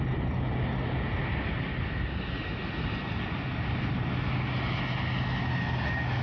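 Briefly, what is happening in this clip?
Lockheed KC-130J Hercules's four turboprop engines with six-bladed propellers flying low overhead on approach.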